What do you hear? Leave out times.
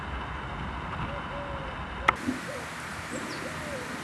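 Birds calling over a steady faint hiss: several low, arching coo-like calls.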